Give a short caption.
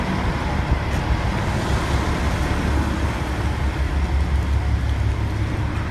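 Diesel railcar engine idling, a steady low rumble.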